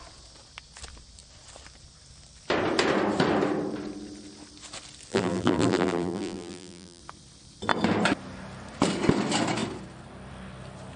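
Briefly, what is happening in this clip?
Broken concrete chunks being dropped into a plastic wheelbarrow: four loud heavy thuds, each with a short rattling tail as the pieces settle.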